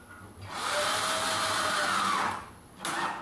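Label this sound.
cordless drill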